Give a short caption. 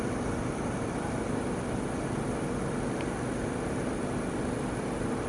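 Steady low mechanical drone with a constant hum, the kind of background rumble given by traffic or machinery.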